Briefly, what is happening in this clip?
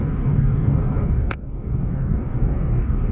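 Steady road and engine noise of a car driving at speed, heard from inside the cabin.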